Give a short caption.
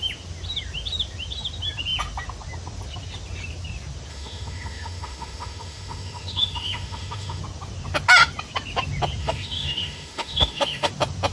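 Rooster clucking.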